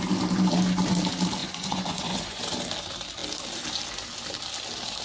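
Salted soaking water being poured off peanuts from an aluminium pot into a steel colander: a steady splashing pour of water draining through the colander.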